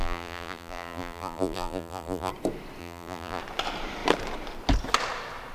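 Irregular clicks, knocks and light wooden clatter of handling and movement, with one heavier thud about five seconds in.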